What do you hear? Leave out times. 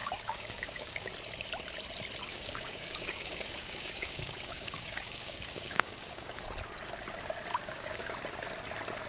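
Water trickling and splashing down the small rock cascades of a garden pond stream, fed by a solar-powered pump.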